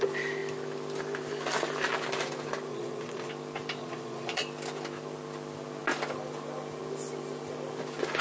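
Hand work on a motorcycle's carburettor and throttle-cable fittings: scattered sharp clicks and light metallic knocks, the loudest two about four and a half and six seconds in, over a steady low hum.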